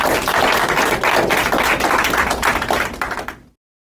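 Audience applauding: a dense patter of many hands clapping, cut off abruptly by an edit about three and a half seconds in.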